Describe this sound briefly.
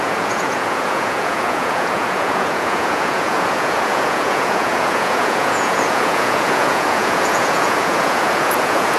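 Fast, turbulent water of the Buna river rushing, a steady noise that grows gradually louder.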